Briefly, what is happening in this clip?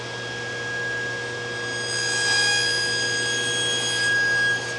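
A woodworking power tool spins up with a rising whine and runs through a groove cut in a small piece.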